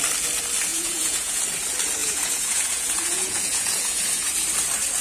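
Water from a fountain pipe gushing and splashing into a pond, a steady rushing hiss, with pigeons cooing several times over it.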